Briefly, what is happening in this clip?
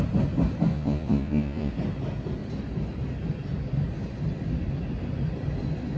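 CSX freight train of tank cars rolling past, steel wheels clicking over rail joints in a steady, rhythmic clatter over a continuous rumble.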